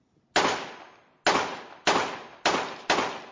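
Gunfire: six single shots at uneven spacing, about half a second to a second apart, each trailing off in a long echo.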